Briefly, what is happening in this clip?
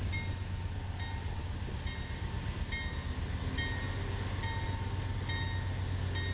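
CSX diesel freight locomotives passing slowly, their engines giving a loud, steady low drone.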